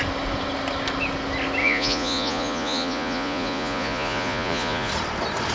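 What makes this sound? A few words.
crossing barrier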